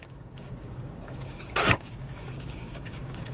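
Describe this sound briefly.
Paper being handled and torn into strips against a plastic tear-guide ruler: scattered short rips and rustles with quiet gaps between.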